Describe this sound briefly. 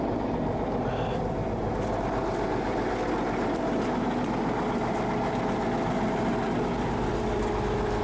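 A KhTZ T-150K tractor's YaMZ-236 V6 diesel engine running at idle.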